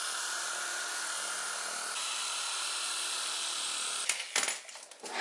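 Hand-held electric shear running steadily as it cuts through a washing machine's plastic tub, stopping about four seconds in; a few sharp knocks follow.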